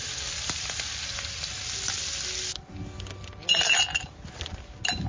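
Food sizzling on a grill over a wood fire, a steady hiss that cuts off about two and a half seconds in. Then ice clinks into a glass mug: a loud clatter about three and a half seconds in and another clink a second later.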